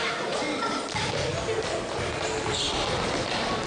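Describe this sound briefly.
Echoing gymnasium sound during a youth basketball game.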